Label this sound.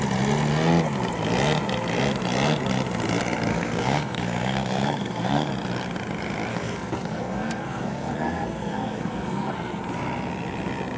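model airplane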